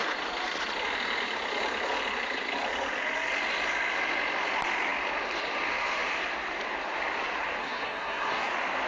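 Steady outdoor street noise, the hiss of distant traffic, with a single sharp click about five seconds in.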